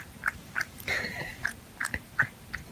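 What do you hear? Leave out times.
A cat licking ice cream from a bowl.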